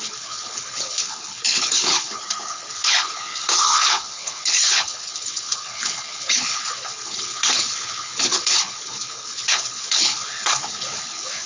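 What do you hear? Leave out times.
Metal spatula scraping and clanking against an aluminium wok in irregular strokes as meat and carrots are stir-fried, with a light sizzle underneath.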